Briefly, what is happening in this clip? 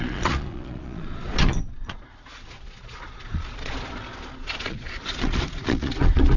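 Handling noises and knocks with a low rumble of wind and surroundings.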